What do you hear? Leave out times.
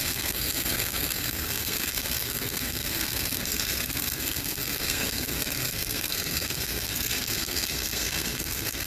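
Stick (shielded metal arc) welding with a 7018 electrode: the arc crackles and sizzles steadily as a fill pass is run in a horizontal groove weld.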